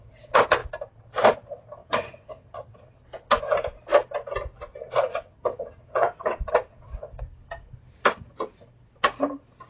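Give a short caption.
Irregular light clicks and knocks of toys being handled, a plush toy set into a plastic toy car.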